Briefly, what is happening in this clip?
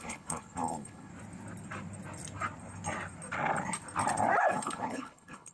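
Several dogs play-fighting, giving short yips and barks.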